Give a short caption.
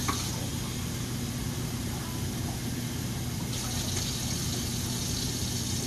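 Tap water running steadily into a film developing tank, rinsing the developer out before the fixer goes in, over a steady low hum.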